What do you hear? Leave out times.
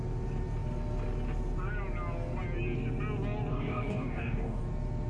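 John Deere 5830 self-propelled forage harvester running steadily while chopping corn, heard from inside its cab.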